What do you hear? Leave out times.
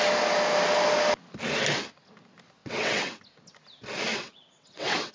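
Shark vacuum cleaner running steadily with a thin steady whine as it sucks dog hair from the truck's floor carpet.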